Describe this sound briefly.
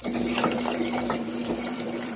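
Metal cooking pots and a ladle knocking and scraping while a liquid is ladled and poured from a pan into a steel pot.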